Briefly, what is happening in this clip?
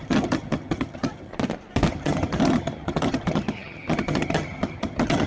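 A loud fireworks barrage.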